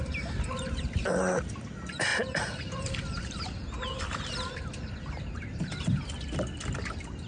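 Birds calling with faint, repeated short chirps. About one and a half seconds in comes one short, louder pitched call, followed a little under a second later by two sharp knocks in quick succession.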